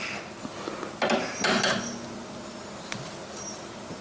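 Open-end wrench on the flats of a rack-and-pinion steering tie rod, turned to adjust the front wheel's toe: a few sharp metallic clicks close together between about one and two seconds in.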